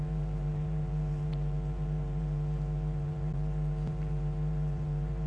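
Steady electrical mains hum and buzz in the microphone and sound system, a constant low drone with many evenly spaced overtones, broken only by two faint clicks a little over halfway through.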